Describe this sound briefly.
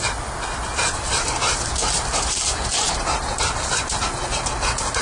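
Boxer dog panting, with short irregular scraping and splashing noises as it paws and noses at the water in a stone trough.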